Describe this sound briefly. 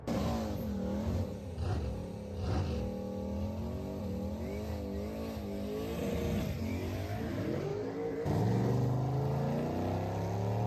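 Drag cars' engines revving hard at the starting line.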